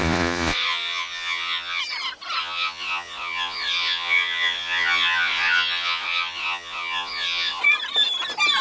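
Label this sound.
surf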